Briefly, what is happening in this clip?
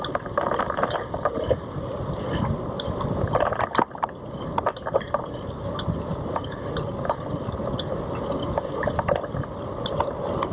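Riding noise of a Citibike heard from a camera mounted on it: steady rattling and many small clicks and knocks as the bike rolls over the pavement.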